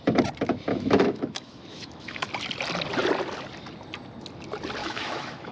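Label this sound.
kayak paddle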